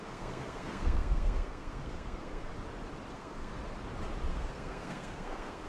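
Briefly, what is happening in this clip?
Sea surf washing steadily onto a sandy beach, with wind buffeting the microphone in low rumbling gusts.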